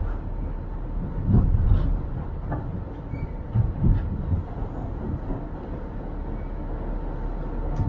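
New York City subway train running, heard from the ride: a steady low rumble of the car on the track with a faint steady tone, and a few heavier jolts about one and a half and three and a half seconds in.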